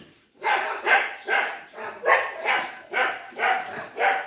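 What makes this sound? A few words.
dog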